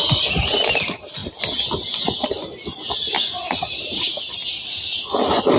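Packing tape, newspaper and cardboard being cut with a small blade and torn open by hand: crinkling, ripping and scraping. It is quieter for a second or so near the middle, with a cluster of louder crackles near the end.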